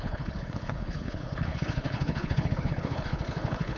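Small single-cylinder commuter motorcycle engine running steadily at low road speed while being ridden, a fast even putter heard from the rider's seat.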